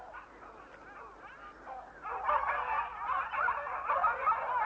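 A pack of hunting dogs yelping and baying on a wolf's scent trail, many voices overlapping. The calls are fainter at first and grow louder and denser from about two seconds in.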